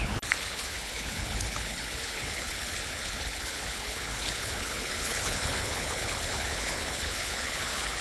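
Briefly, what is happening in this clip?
Steady hiss of small waves washing over a pebbly, rocky shoreline, with a low wind rumble on the microphone.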